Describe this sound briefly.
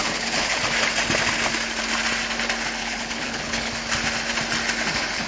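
Concrete pump truck running steadily while pushing concrete through the boom's end hose into a foundation footing trench.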